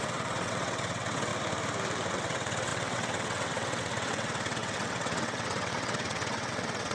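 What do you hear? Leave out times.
Engine of a small ride-on grass-cutting tractor running steadily and loud while it mows tall grass with its front cutter bar.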